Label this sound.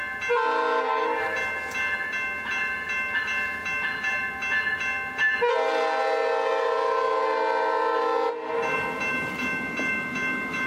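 train horn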